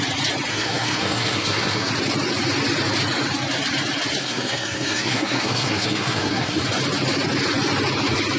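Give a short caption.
Concrete mixer's engine running steadily while the machine mixes concrete.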